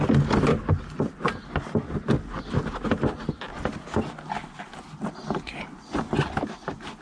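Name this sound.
air filter housing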